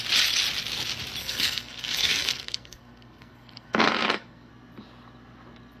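A handful of small charms (metal trinkets, dice, a key) rattling and clinking as they are shaken and cast onto a wooden table, for about three seconds, then settling. A short hum about three and a half seconds in.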